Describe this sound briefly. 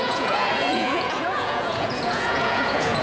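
A basketball being dribbled on a hardwood gym floor, with players' feet on the court, under constant indistinct chatter and calls from the crowd and players, echoing in a large gym.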